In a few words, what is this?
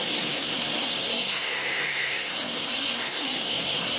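table saw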